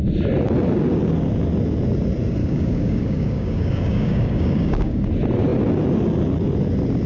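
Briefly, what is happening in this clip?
Missiles launching in succession from a warship's deck, a loud continuous rumble with rushing wind and water from the ship under way.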